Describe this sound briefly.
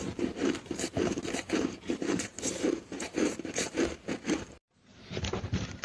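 Crushed ice being chewed close to the microphone, a dense run of rapid crunches.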